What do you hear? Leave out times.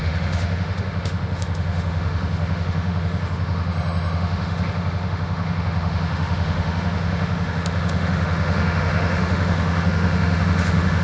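EMD GP38 diesel switcher locomotive's two-stroke V16 engine running with a steady low drone.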